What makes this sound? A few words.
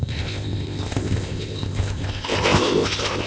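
fish splash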